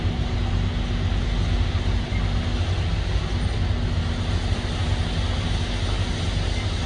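Heavy diesel engine running steadily at low revs, a deep even drone that holds one pitch throughout.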